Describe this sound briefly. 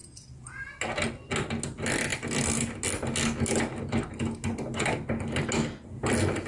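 Socket ratchet clicking in quick runs as it tightens the mounting bolt of a bonnet gas strut.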